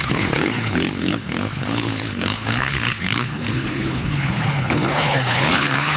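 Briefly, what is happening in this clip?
Motocross dirt bike engines revving hard and dropping off again and again, the pitch rising and falling with each burst of throttle.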